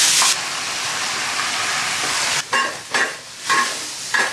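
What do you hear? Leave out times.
Fish-mint roots (zhe'ergen) and cured pork stir-frying in a large wok.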